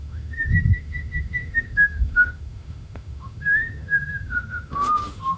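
A man whistling a few notes of a tune softly, in two short phrases that each step downward in pitch.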